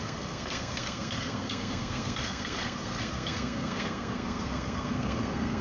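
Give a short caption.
Fried rice sizzling in an iron wok as a metal spatula clinks and scrapes against it, many short sharp clicks over a steady frying hiss. A steady low rumble of road traffic runs underneath.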